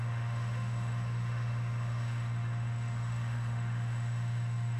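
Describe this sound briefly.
Diesel engine of a continuous welded rail train running with a steady deep hum as the rail-laden flatcars and yellow unloading car move slowly past.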